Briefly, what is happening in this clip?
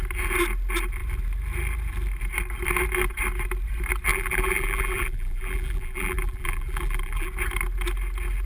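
Can-Am Renegade ATV's V-twin engine running steadily while riding over a rough trail, with occasional brief knocks and rattles from the machine over bumps.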